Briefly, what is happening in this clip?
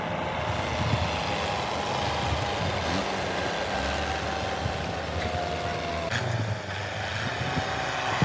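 Tractor diesel engine working the bagasse heaps.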